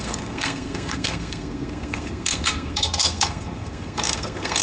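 Hand wrenches clinking and clicking on the steel locking nuts and bolts that hold a pressure-washer pump to its engine, as the bolts are loosened to take the pump off. A run of sharp metal clicks, bunched about two and a half seconds in and again near the end.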